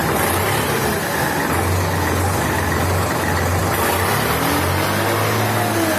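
Preet 3549 tractor's diesel engine running at idle, a steady low hum with slight rises in pitch near the end, played so its sound can be heard.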